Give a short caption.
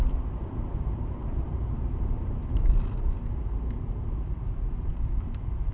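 Steady low road and engine rumble of a moving car picked up by a dash cam.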